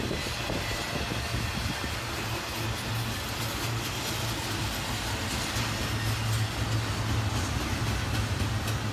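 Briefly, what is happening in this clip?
Cars of a Norfolk Southern intermodal freight train, flatcars and well cars loaded with highway trailers and containers, rolling past on the rails with a steady low rumble of steel wheels.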